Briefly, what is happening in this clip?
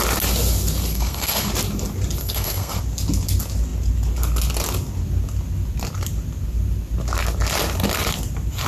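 Close rustling and crinkling from gloved hands and surgical instruments while stitches are put into a small surgical wound on the ear, with a few sharp clicks.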